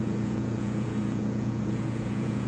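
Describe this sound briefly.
Loaded truck's diesel engine running steadily at cruising speed, heard from inside the cab with tyre and road noise.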